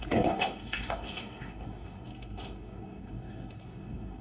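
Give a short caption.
Computer mouse clicks and keyboard keystrokes.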